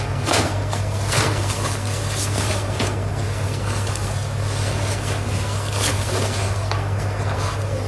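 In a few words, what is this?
kitten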